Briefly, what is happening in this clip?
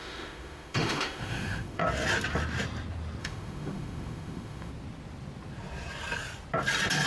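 A thin scrap sheet of steel, about 1 mm thick, clattering and scraping against the workbench as it is handled and marked out. The noise comes in three bursts of rattling with sharp clicks, with quieter stretches between them.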